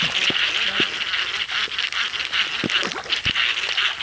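Steady high-pitched chorus of insects from the swamp, with scattered clicks and knocks from handling the baitcasting rod and reel.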